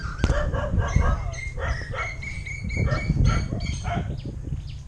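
Dogs barking repeatedly, many short barks one after another.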